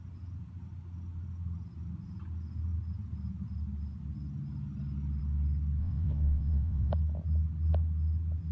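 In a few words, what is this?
cricket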